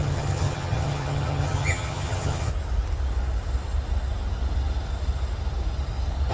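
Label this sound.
bird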